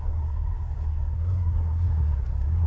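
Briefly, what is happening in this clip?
Touring motorcycle engine running as the bike is ridden along an unpaved gravel lane. The revs rise and fall with the throttle.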